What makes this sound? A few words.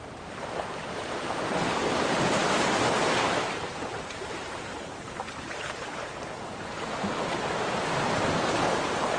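ocean waves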